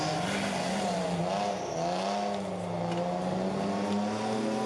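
Jeep Wrangler's engine working hard as it crawls up a muddy slope, the revs rising and falling again and again.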